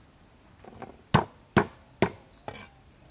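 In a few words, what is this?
food preparation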